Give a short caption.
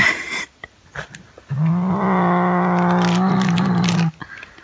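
Tabby house cat growling with its mouth clamped on a food package as a hand pulls at it.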